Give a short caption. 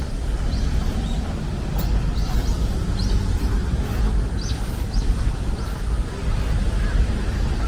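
Small birds chirping in short high calls scattered through, over a low steady rumble.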